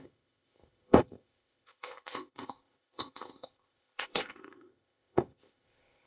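Knocks and clinks of small tools and containers being picked up and set down on a wooden workbench: a string of separate sharp taps, the loudest about a second in.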